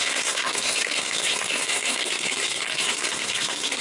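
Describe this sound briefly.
Bacon strips frying in their rendered grease, a steady sizzle with many sharp crackles and pops.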